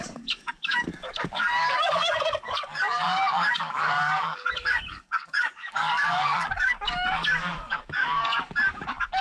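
A flock of guinea fowl and other poultry calling loudly. The harsh, cackling calls overlap and repeat without a break, loudest from about two to five seconds in.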